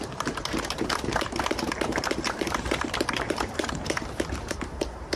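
Small group applauding by hand, scattered claps that thin out near the end.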